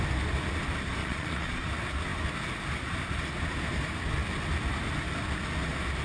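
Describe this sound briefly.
Freefall wind rushing over the camera's microphone: a loud, steady roar with low buffeting.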